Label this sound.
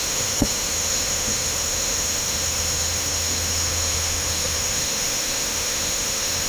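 insects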